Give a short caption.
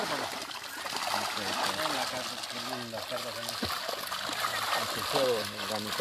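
Water splashing and sloshing as a weighted fish net is hauled up a pond's sloping bank.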